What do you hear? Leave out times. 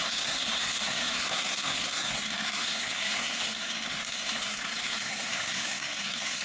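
Horse-drawn sickle-bar mower clattering steadily as its cutter bar cuts hay, growing fainter as the team pulls away.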